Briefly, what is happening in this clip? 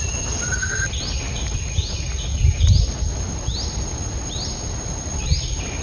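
Outdoor ambience: a steady high-pitched insect drone.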